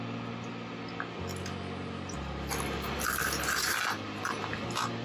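A wet bicycle chain clicking and rattling in a plastic tub as it is picked up and handled, in several short bursts starting about halfway through.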